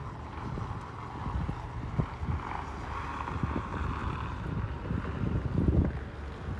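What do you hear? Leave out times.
Diesel engine of a livestock transport truck running as the truck backs in, a steady low rumble.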